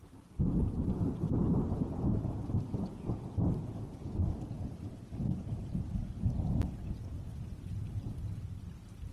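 Thunder: a sudden clap about half a second in, rolling and crackling for several seconds, then dying away in a long low rumble.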